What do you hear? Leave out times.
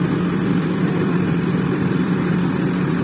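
Diesel engine of a Volvo tracked excavator running steadily under load while it lifts a site cabin, with a few faint distant shouts.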